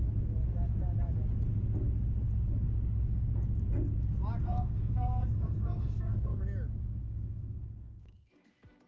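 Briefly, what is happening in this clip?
Steady low drone of the party boat's engine.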